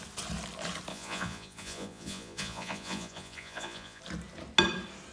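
Silicone spatula stirring a wet mixture of oats, seeds and whole nuts in a glass bowl: irregular scraping and rustling, with one sharp knock about four and a half seconds in.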